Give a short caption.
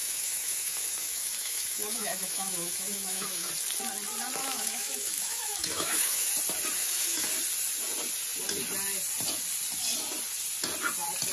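Diced meat sizzling in a hot steel wok while a long metal ladle stirs it, the frying hiss steady and the ladle scraping and clinking against the wok.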